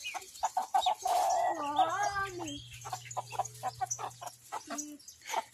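Chickens clucking in short repeated calls, with one longer, wavering call about a second in.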